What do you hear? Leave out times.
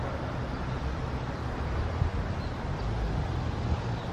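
Steady city street traffic noise: a continuous low rumble of road vehicles.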